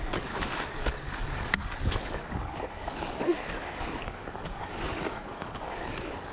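Skis sliding and scraping over firm, tracked snow, a steady hiss mixed with wind noise on the microphone, with a sharp click a little under two seconds in.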